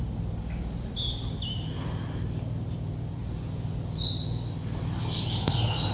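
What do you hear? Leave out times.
Small birds chirping in the background, a scatter of short high calls over a steady low outdoor rumble.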